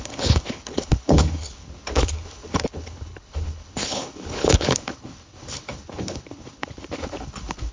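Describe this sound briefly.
Irregular knocks, thumps and rustling from a phone being handled and carried, its microphone rubbing against hand and clothing.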